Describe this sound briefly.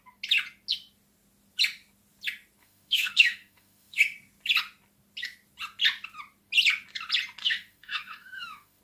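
Budgerigars chirping.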